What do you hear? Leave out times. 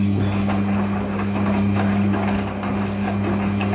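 A Midea front-loading washing machine's motor turns the drum in one long washing rotation, a steady low hum with the load of clothes tumbling and rustling inside.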